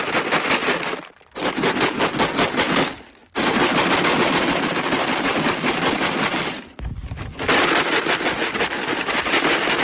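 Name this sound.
jug of rocks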